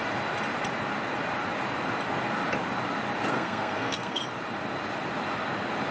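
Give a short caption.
Metal lathe running, a steady machine-shop din.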